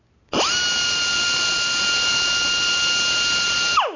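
Husky air die grinder run free at full throttle, spinning about 21,000 RPM. It starts about half a second in, its pitch rising quickly to a steady high whine over a loud hiss of air. Right at the end the trigger is released and the whine falls in pitch as the grinder spins down.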